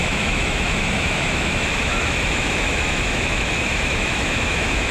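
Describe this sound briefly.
Whitewater rushing steadily through a river rapid and small falls.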